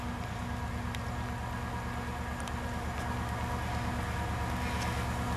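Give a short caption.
Freightliner Class 70 diesel locomotive's V16 engine working under power as the train approaches: a steady low pulsing beat with a steady whine over it, growing louder as it nears.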